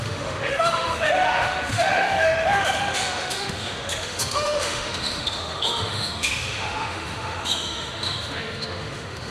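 Basketball being dribbled and bounced on a hardwood gym floor during a game, with players' voices calling out in a large hall and repeated short knocks throughout.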